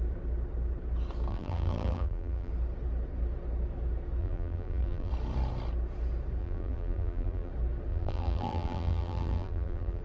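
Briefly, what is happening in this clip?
Semi truck's diesel engine running at low speed, a steady pulsing low rumble heard from inside the cab.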